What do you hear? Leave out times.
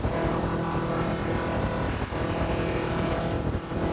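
KRX ultrasonic cleaner running its glasses cleaning cycle with water in its tank.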